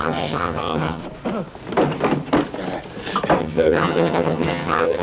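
Television soundtrack of a film scene: voices with knocks and thuds, the heaviest thud about three and a half seconds in.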